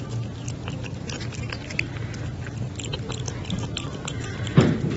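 A cat eating wet pâté from a metal bowl: faint, quick wet clicks and smacks of chewing and licking. One louder knock near the end.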